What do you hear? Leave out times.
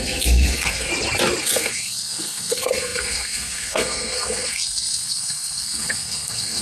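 Outdoor country ambience.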